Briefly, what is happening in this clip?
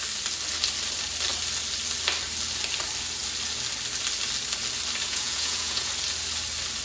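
Whole fresh sardines frying and browning in hot pans: a steady sizzle with a few sharper crackles.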